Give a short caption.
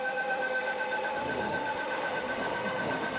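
MTR Ma On Shan Line electric train running slowly through Tai Wai station.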